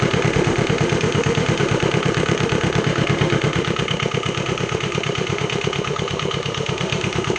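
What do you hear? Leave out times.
Kubota two-cylinder mini diesel engine, 66 mm bore, running steadily on a test run.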